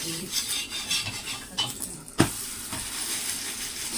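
Metal spatula and slotted ladle scraping and tapping on an iron griddle as a flatbread cooks over a wood fire, against a steady hiss. A few light clinks, with one sharp clack about two and a half seconds in.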